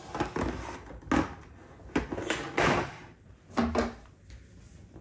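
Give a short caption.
Irregular knocks, thuds and rustling of small children crawling and playing on a wooden floor among chair and table legs.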